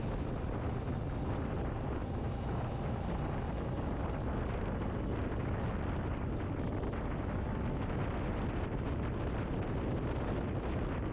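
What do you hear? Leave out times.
Off-road vehicle engine running steadily while riding a trail, with wind and trail noise on the microphone.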